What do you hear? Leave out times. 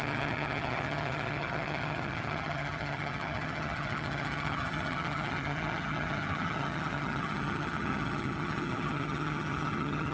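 Single-cylinder diesel engines of two-wheel walking tractors (power tillers) running steadily under load as they haul trailers through deep mud.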